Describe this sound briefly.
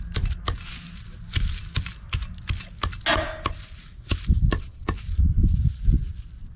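Cleaver chopping dry straw on a wooden chopping stump: quick runs of sharp chops, the blade knocking into the wood, with short pauses between runs.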